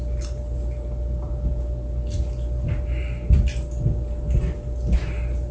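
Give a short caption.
A person eating spaghetti and meatballs up close: wet chewing and mouth sounds with scattered small clicks, over a steady low hum.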